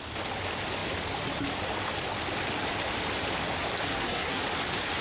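A small mountain stream rushing steadily over rocks, a loud, even wash of water.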